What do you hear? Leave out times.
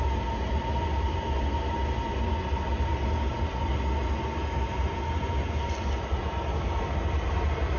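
Jandy Pro Series JXi gas pool and spa heater running in spa-heat mode: a steady rumble from the firing burner and combustion blower, with a thin steady whine over it.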